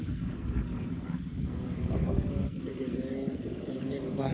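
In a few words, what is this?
mini bike engine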